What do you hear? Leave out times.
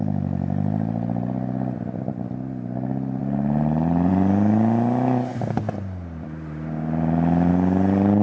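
Turbocharged 1.8-litre four-cylinder of a 2002 VW GTI, heard through a 3-inch turboback exhaust with a high-flow cat, revving up repeatedly. Each climb in pitch ends in a sudden drop.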